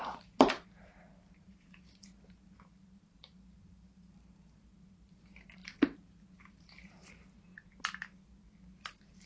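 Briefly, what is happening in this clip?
Gloved hands handling a small plastic alcohol ink bottle.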